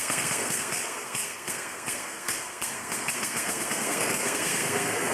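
An engine running, with a rapid irregular pulsing that steadies into a low even hum toward the end.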